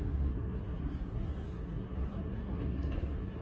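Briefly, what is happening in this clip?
Running sound inside a Hankyu 5300 series electric train car under way: a steady low rumble of wheels on rail.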